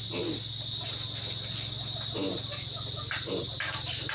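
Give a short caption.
Steady high-pitched chirring of insects, like crickets, throughout, with a low hum beneath.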